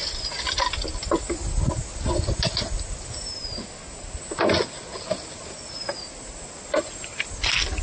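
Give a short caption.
Steady high-pitched insect buzz in the forest, with scattered clicks, knocks and rustles of movement and handling on the leaf-strewn ground.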